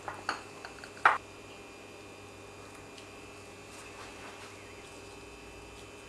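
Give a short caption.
About four light clicks and knocks against glass bowls as a raw chicken wing is dredged in flour and moved to the egg wash, the last knock the loudest. A steady low hum runs underneath.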